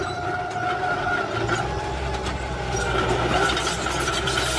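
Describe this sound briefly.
Small crawler bulldozer's diesel engine running steadily as it pushes soil, mixed with a dump truck's engine.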